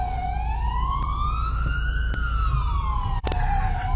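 Police car siren wailing, its pitch sweeping slowly up for about two seconds and back down for about two, heard from inside a car over a steady low rumble, with a brief click about three-quarters of the way through.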